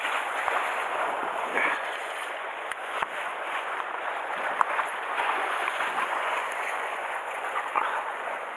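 Sea surf washing against a rocky shore, a steady rushing hiss, with a few sharp clicks about two and a half and four and a half seconds in.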